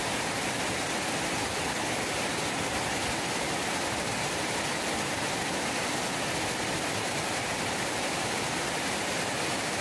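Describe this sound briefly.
Small river waterfall (weir) pouring into a fast, muddy current, making a steady, loud rush of water.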